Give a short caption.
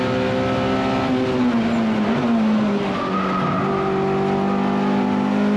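Honda S2000 race car's four-cylinder engine at full race pace, heard from inside the cabin.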